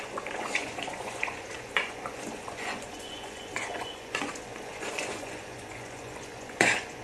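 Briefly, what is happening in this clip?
Metal ladle stirring thick chicken curry in a metal pot: scattered clinks and scrapes of the ladle against the pot, over a low simmering hiss.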